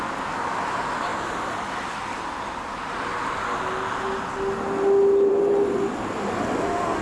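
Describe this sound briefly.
Distant F-22 Raptor's twin Pratt & Whitney F119 turbofans on approach, a steady jet rush.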